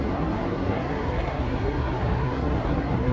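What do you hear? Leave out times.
Escalator machinery running with a steady low hum and rumble.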